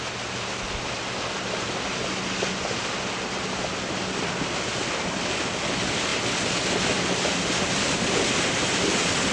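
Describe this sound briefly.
An off-road 4x4 driving through a flooded trail toward the microphone: a rushing, splashing wash of water from its tyres over a steady low engine hum. The wash grows louder as the vehicle nears, is loudest as it passes.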